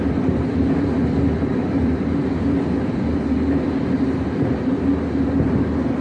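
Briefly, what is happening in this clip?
Tokyo Metro 07 series electric train running at speed, heard from inside the car.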